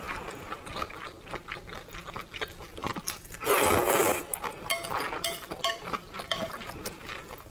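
Close-miked eating of wide flat noodles (mianpi): wet chewing and sticky mouth clicks throughout, with one loud slurp about three and a half seconds in as strands are sucked into the mouth.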